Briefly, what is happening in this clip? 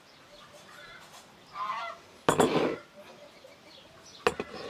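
Geese honking.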